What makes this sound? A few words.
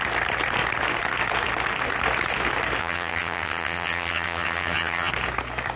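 applause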